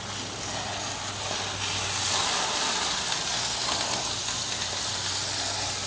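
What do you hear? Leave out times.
Chicken wings sizzling steadily on a grill, freshly covered with melted butter.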